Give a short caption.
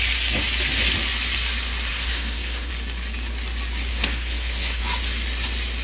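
Soy sauce and oil sizzling in a hot nonstick frying pan while powdered seasoning is stirred in, with light scrapes and clicks of the utensil against the pan.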